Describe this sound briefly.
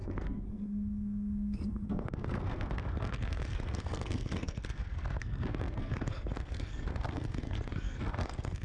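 Onboard-camera sound of a Traxxas RC truck running flat out on asphalt: a dense crackling rumble of tyre and gravel noise, chassis rattle and wind buffeting on the mic.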